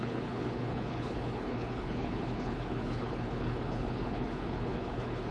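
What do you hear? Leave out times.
Convection oven's fan running with a steady, even hum during baking, with a few faint, irregular ticks.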